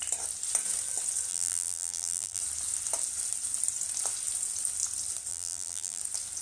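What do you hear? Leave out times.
Sliced onions and chillies frying in hot oil in a kadhai: a steady sizzle full of fine crackling.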